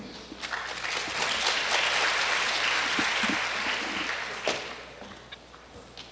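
Audience applauding, building about a second in and dying away about five seconds in, with a single sharp knock as it fades.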